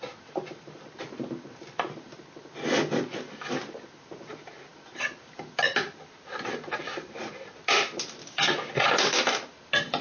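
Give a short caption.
Irregular clinks, knocks and rubbing as an antique amplifier's wooden cabinet is taken apart by hand on a tabletop: metal hinges, screws and wooden panels handled and set down.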